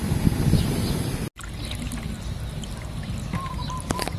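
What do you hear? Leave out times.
Water sloshing and light knocks in a steel pan.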